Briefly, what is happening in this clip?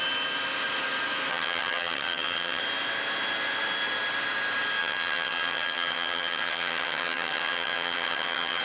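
Steady turbine noise.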